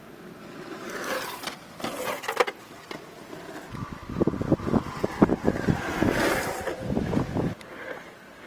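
Longboard wheels (These Wheels 80a, 74.5 mm urethane) rolling on asphalt: a gritty rumble with scattered clicks that swells about halfway through as the board passes close, then fades near the end.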